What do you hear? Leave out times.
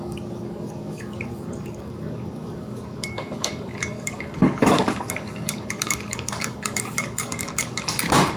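Coffee with creamer being stirred in a ceramic mug with a wooden stirrer, which clicks and taps against the mug's sides. The light clicks are scattered.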